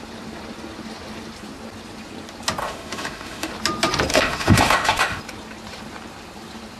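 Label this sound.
cat bell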